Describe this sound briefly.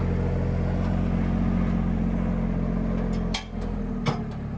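An engine running steadily throughout.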